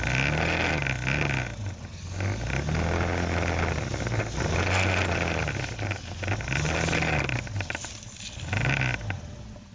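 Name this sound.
scooter engine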